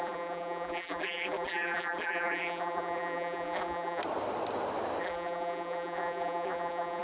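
A man whispering for about two seconds, over a steady faint background hiss, followed by a few faint clicks.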